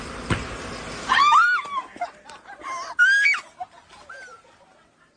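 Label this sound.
scream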